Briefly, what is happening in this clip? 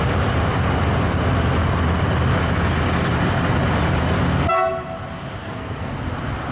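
PKP Cargo diesel locomotive running under power as it hauls a long train of cement hopper wagons past, with a steady low engine drone and the noise of the wagons rolling.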